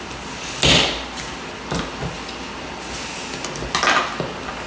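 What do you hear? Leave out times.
Soft sticky handling of toy slime and gel crystals being picked apart by hand.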